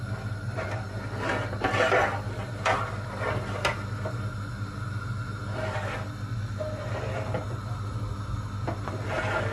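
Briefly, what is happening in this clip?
Aluminium baking tray of milk pudding being slid and shifted over a gas hob burner, its metal scraping and knocking on the hob several times.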